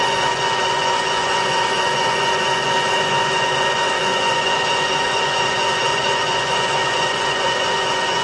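Colchester Mastiff metal lathe running under power while its turning tool cuts a radius across the face of a hammer head, throwing off swarf. A steady machine whine with several fixed high tones sits over the running noise of the cut.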